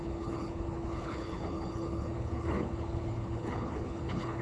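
Flatbed rollback tow truck running with its bed tilted and an SUV on it: a steady mid-pitched whine over a low engine rumble, typical of the truck's hydraulics and winch at work, with a few faint clanks.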